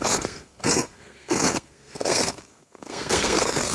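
Footsteps crunching on hard-packed, crusted snow: about four steps at roughly one every two-thirds of a second, then a longer crunching scuff near the end.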